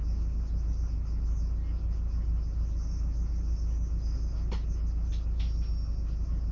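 Steady low rumble inside a city bus, from its diesel engine and running gear. A single sharp click sounds about four and a half seconds in, followed by a brief thin high tone.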